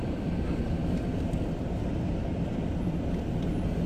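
Car engine and tyre rumble heard from inside the cabin while driving slowly over a cobbled street: a steady low drone with a faint constant hum.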